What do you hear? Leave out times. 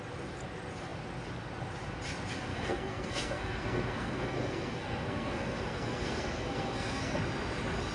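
A container freight train hauled by Pacific National NR class diesel-electric locomotives (GE Cv40-9i) rolling past, with a steady rumble and occasional sharp wheel clicks on the rail.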